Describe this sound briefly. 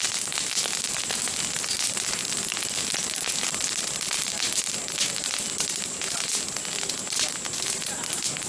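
Dry vegetation burning in a peat-land fire, crackling with a dense, irregular run of sharp pops and snaps.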